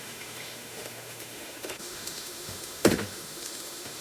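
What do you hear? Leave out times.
Food sizzling in a pan while a utensil stirs and scrapes against it.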